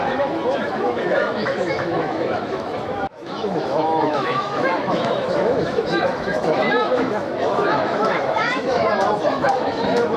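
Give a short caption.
Indistinct chatter of many voices talking over one another, with no words standing out.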